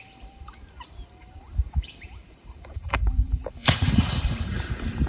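Small birds chirping with short rising calls, then a single sharp air rifle shot about three and a half seconds in, the loudest thing in the clip, with a faint click just before it.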